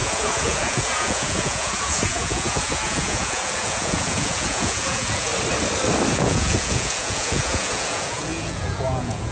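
Fast water rushing and churning down the concrete channel of a river rapids raft ride. It is a steady rushing noise with a low rumble, swelling louder about six seconds in.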